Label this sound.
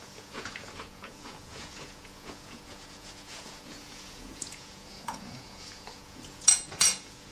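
cutlery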